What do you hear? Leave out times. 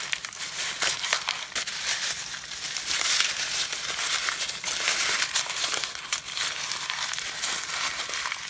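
Brown paper being crumpled and rustled in gloved hands: loud, crisp crackling that goes on almost without break.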